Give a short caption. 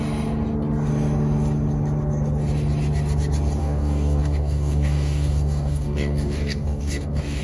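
Hand rubbing and scratching with a scouring pad as a part is wiped clean.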